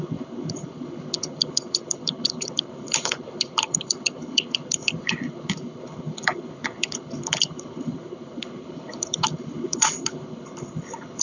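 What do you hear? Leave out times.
Three glass test tubes held together in one hand, clicking against each other as they are shaken to dissolve solid samples in ethanol: quick runs of light ticks broken by short pauses, with a few sharper clinks.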